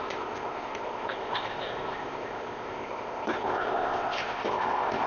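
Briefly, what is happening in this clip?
Tennis racket striking the ball.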